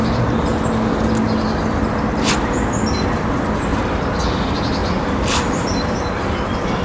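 Outdoor background with small birds chirping faintly and a steady low hum that fades out about halfway. Two brief sharp noises come about three seconds apart.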